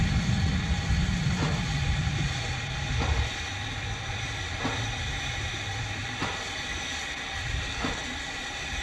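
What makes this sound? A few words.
steam locomotive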